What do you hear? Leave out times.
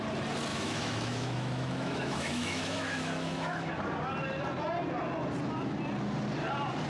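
Hobby stock race cars' engines running steadily as the field laps the dirt oval, with engine note rising and falling as cars pass.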